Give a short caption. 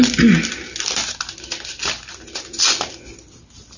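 Paper wrapper of a McDonald's hash brown crinkling and tearing as it is pulled off by hand, in a run of short rustles.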